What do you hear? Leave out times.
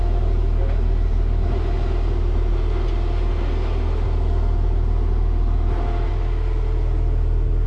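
Diesel engine of a Stryker-based Sgt Stout air defense vehicle idling, a loud steady low drone.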